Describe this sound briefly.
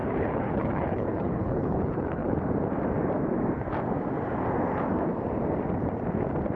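Wind buffeting the microphone of a camera on a moving bicycle: a loud, steady rushing noise.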